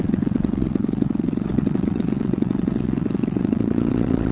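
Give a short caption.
DLE 111cc twin-cylinder two-stroke petrol engine of a 35% scale Sbach 342 model plane running on the ground, its propeller turning.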